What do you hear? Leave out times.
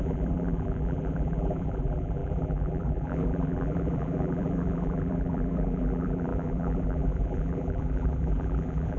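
TVS Apache RR 310's single-cylinder engine running while riding, its pitch drifting up and down as the revs change, over a steady rush of noise.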